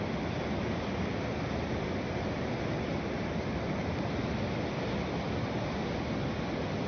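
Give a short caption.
Loud, steady rush of whitewater in shallow river rapids pouring over a rocky bed.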